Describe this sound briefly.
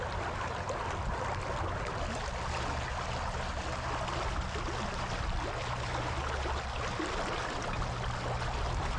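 Pond water churning and splashing at the surface, driven up by a 3/4 HP Kasco de-icer's propeller angled upward to agitate the surface.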